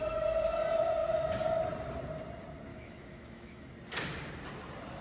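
New York City subway train moving out along the platform, with a steady whine that is loudest in the first two seconds and then fades as the cars roll past. A single sharp clunk about four seconds in.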